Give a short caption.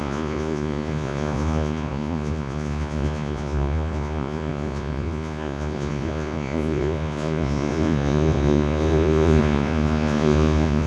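Steady low rumble of engine and road noise heard from inside a moving vehicle driving through city streets.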